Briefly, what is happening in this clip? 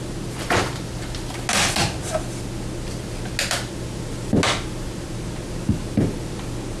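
Hands setting weighing gear down on a workbench: about a dozen irregular clicks and knocks of a plastic cover, a metal tray and a clipboard being placed and adjusted.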